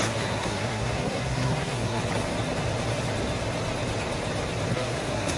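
Steady low background hum, with two faint clicks near the start and near the end. No shots are heard: the electric airsoft rifle is on safe.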